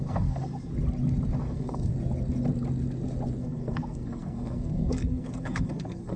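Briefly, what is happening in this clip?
Boat motor running steadily with a low hum that drifts slightly in pitch, and scattered short knocks and clicks.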